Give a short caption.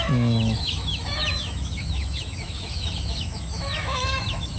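A flock of young KUB kampung chickens peeping without a break: many short, high chirps, each falling in pitch, with a few lower clucking calls among them.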